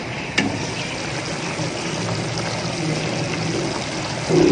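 Kofta curry gravy simmering in a wide pan, with a single click about half a second in as the glass lid is lifted. The simmering gets louder near the end.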